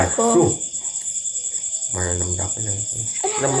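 Crickets chirping in a steady, high-pitched, rapidly pulsing trill.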